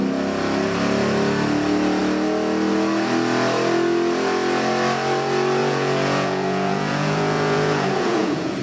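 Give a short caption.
Chevrolet LS3 376-cubic-inch V8 crate engine on an engine dynamometer, idling.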